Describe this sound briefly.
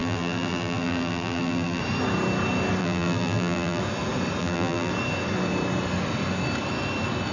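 Steady machine running noise with a high whine.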